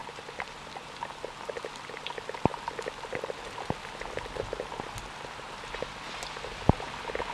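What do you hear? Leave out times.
Steady rain falling.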